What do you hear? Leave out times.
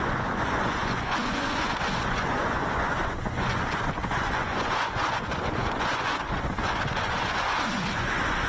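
Harley-Davidson Super Glide V-twin motorcycle engine running at low speed.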